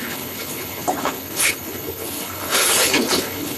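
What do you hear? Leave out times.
A person chewing and eating chicken noodles by hand, with wet mouth clicks and hand-on-leaf noises.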